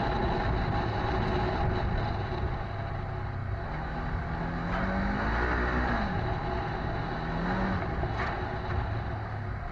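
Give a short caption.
Polaris RZR 900 side-by-side's twin-cylinder engine heard from the cockpit while driving, its pitch rising and falling again and again as it speeds up and eases off, with occasional rattles and clicks from the vehicle.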